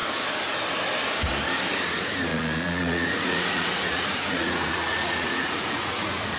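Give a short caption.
Vacuum cleaner running steadily over a rug.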